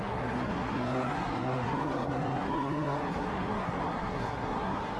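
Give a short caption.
Road traffic.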